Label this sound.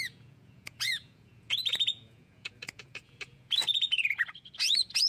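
leafbird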